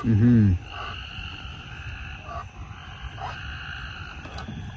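A steady chorus of night creatures, with one short, low call about half a second in that rises and falls in pitch.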